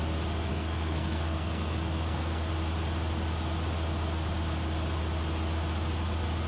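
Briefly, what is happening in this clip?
Single-engine light aircraft's piston engine and propeller droning steadily in level cruise, with a constant low hum and no change in pitch.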